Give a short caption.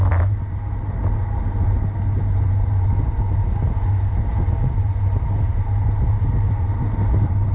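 Wind buffeting a bike-mounted action camera's microphone, with tyre rumble on asphalt during a fast road-bike descent.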